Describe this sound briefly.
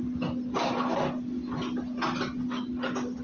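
Kitchen handling noises: scattered small taps, clicks and rustles of utensils and dough being handled on a tiled counter.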